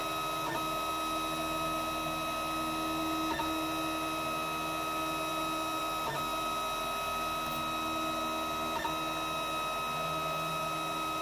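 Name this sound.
3D printer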